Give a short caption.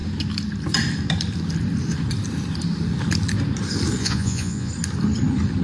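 Metal spoon and fork clinking and scraping against a ceramic plate during a meal: scattered sharp clinks.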